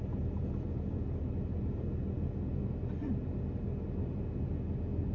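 Steady low drone inside a semi-truck cab: the truck's diesel engine idling, with a small microwave oven running on the truck's power.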